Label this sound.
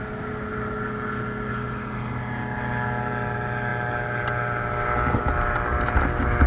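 aircraft engine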